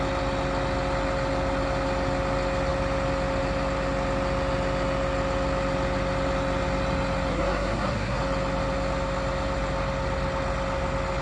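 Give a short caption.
The bucket truck's International DT466 turbo diesel runs steadily, driving the hydraulics that lower the Altec aerial boom, with a high steady whine over the engine hum.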